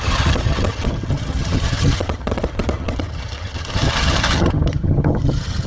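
Fireworks going off: a string of sharp bangs and cracks from bursting shells, becoming a denser spell of crackle with heavier low thumps in the second half.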